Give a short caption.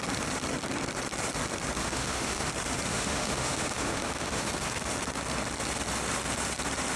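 Peacock Fountain multi-effect ground firework burning: a steady rushing hiss of spraying sparks, broken by a few sharp cracks and pops.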